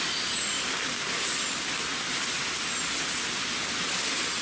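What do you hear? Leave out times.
Woodland ambience: footsteps brushing through dense wet ground plants.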